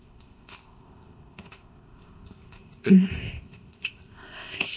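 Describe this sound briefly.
A woman's breathing and voice: faint scattered clicks and taps.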